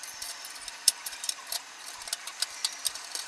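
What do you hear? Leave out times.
Irregular metallic clicks, clinks and rattles of hands working on a metal computer case and its parts, in quick clusters with short gaps.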